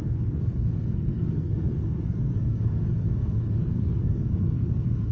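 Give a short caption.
Boeing 777-200's Pratt & Whitney PW4000 turbofan engines at takeoff thrust, heard from inside the cabin: a loud, steady deep rumble with faint high tones, through the takeoff roll and liftoff.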